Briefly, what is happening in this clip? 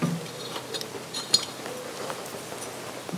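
Scattered small metallic clicks and taps of hands working on a Triumph Tiger 100 engine's fuel pipe, HT lead and spark plug cap by the carburettor; the engine is not running.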